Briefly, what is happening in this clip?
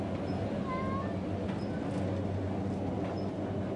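Vintage Rhaetian Railway electric locomotive No. 182 moving slowly past with a tank wagon: a steady low electric hum over the rumble of wheels on track.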